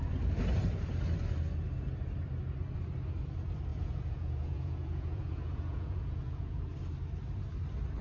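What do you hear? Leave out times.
Steady low road and engine rumble inside a moving shuttle van's cabin.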